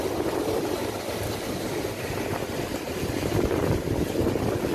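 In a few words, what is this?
wind and rain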